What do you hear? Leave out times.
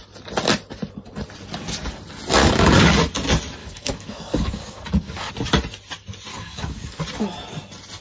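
Cardboard box being handled and opened by hand: scattered knocks, scrapes and rustles.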